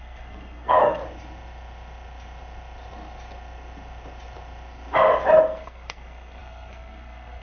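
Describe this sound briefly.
A dog barking.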